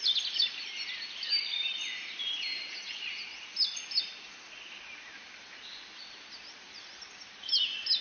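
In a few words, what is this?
bird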